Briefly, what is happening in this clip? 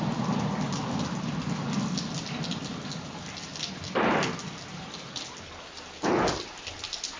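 Light rain falling steadily, a fine patter of small drops.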